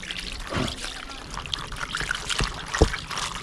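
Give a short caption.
Water pouring and splashing steadily as a pig's head is washed, with a few scattered knocks.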